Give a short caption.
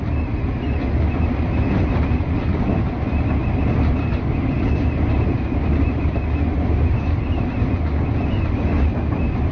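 A JR 201 series electric train running steadily at speed, heard from the driver's cab: a low, even rumble of the wheels on the rails, wind rushing past the cab window, and a steady jet-like whine.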